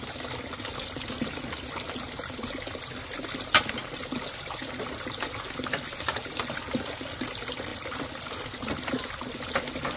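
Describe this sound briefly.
Steady running, trickling water.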